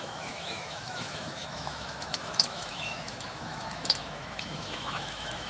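Malpua batter deep-frying in hot oil in a wok, a steady sizzle, with a couple of sharp clicks about two and a half and four seconds in as a wooden spatula works the cake in the pan.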